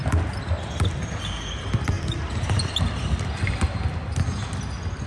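Basketball bouncing on a hardwood gym floor: four separate, irregularly spaced bounces.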